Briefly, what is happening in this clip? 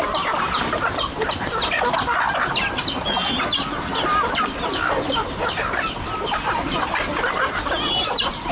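A large flock of chickens clucking and squawking all at once while being fed.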